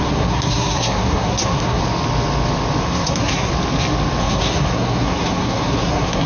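Steady low outdoor background rumble with a faint hum, and a few faint short high ticks.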